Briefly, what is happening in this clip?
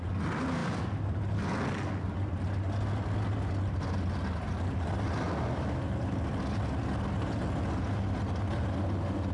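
Vintage super stock muscle-car drag racers running loud and steady at the starting line.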